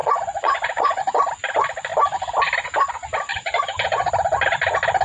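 White-breasted waterhens calling: a fast, regular run of short repeated notes, about two to three a second, with more calls overlapping them from about two and a half seconds in.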